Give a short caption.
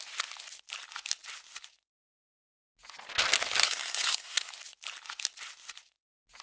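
A sheet of paper being crumpled and crinkled in three bursts, with dead silence between them.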